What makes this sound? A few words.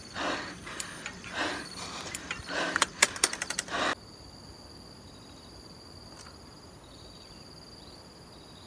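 breathing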